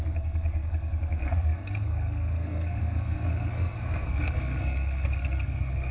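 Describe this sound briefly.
Side-by-side UTV's engine running under load, a loud low drone that steps up and down in pitch a few times as it drives over gravel and through shallow floodwater, with the rush of water and gravel under the wheels.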